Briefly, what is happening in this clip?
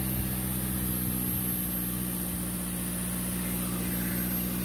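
2006 Toyota Tacoma 2.7L four-cylinder idling steadily just after a start, with its newly replaced electric air injection pump running alongside. The pump switching on at start-up is a good sign that the secondary air system is working.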